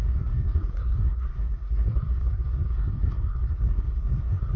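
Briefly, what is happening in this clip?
Steady low rumble of a moving vehicle picked up by an onboard camera: engine and wind noise while travelling along a road.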